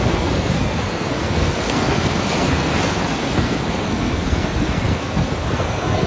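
Rough, storm-driven sea surf breaking and washing up the shore in a steady, dense rush, with wind buffeting the microphone.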